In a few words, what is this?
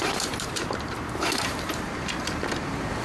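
rattle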